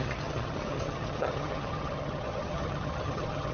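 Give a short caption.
Steady low rumble of vehicle traffic.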